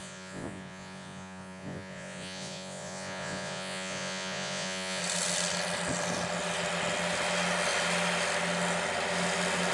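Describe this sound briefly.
Large John Deere farm tractor's diesel engine running steadily under load while pulling a vertical tillage implement through wheat stubble, with the rushing and rattling of the implement working the soil.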